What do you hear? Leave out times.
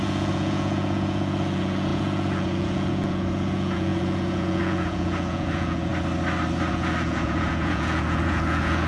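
Light two-bladed helicopter running on the ground with its rotor turning.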